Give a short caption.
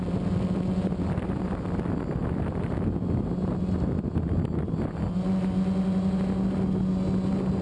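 Motors and propellers of a small RC aircraft heard from the camera it carries.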